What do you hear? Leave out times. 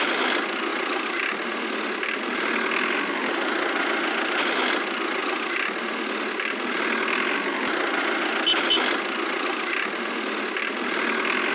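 Tractor engine running steadily at idle-like speed.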